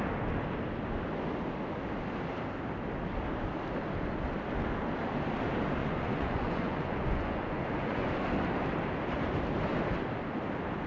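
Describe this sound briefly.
Continuous loud rush of class 4 whitewater rapids on a mountain creek running at about 500 cfs, heard close up from a kayak going through them.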